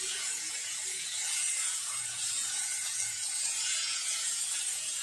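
Masala-coated chicken pieces sizzling in a non-stick pan while a silicone spatula stirs and turns them, scraping against the pan.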